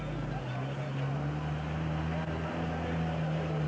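A steady low motor hum, like an engine running at idle. Its lowest tone shifts slightly about half a second in.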